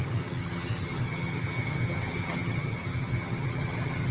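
Steady low hum of a commercial kitchen extractor hood fan, with a thin, even high whine riding over it.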